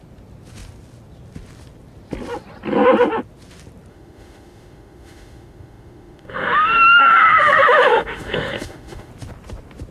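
A horse whinnies once, loud and wavering, for nearly two seconds from about six and a half seconds in. It follows a shorter call about two and a half seconds in, and a few light knocks come after it.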